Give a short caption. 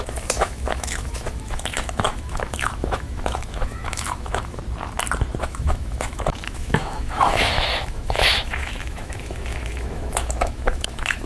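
Close-miked mouth sounds of eating crumb-coated fried potato cheese balls.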